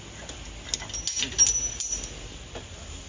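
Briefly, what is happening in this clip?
Scattered metallic clinks and knocks of a front shock absorber and its fittings being handled and set in place among the suspension parts.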